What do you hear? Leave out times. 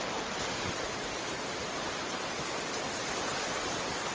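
Ocean waves washing onto the beach.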